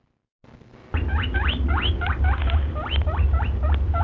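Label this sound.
animal squeak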